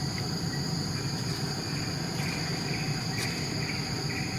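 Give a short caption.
Steady high-pitched insect chorus in the forest, over a low steady hum, with a few faint clicks.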